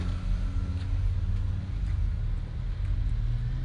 中正路69號, Nanzhuang Township - heavy locomotives
Next to the road, Holiday early morning, Very heavy locomotives on this highway, Binaural recordings, Sony PCM D100+ Soundman OKM II
Nanzhuang Township, Miaoli County, Taiwan, 24 September, 06:07